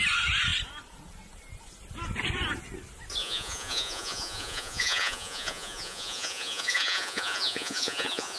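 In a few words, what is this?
birds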